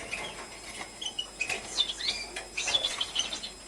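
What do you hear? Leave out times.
Caged finches chirping and twittering in short, scattered calls throughout, now and then louder.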